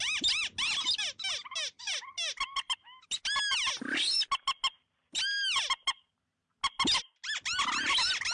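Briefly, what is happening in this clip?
Recorded lure calls of rails and crakes (mandar, tikusan and sintar), mixed together.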